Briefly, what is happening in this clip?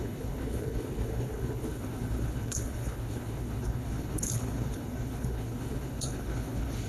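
A few sharp clicks of small brass watch parts, the barrel and cover of a vintage Rolex Submariner mainspring, touching a glass dish.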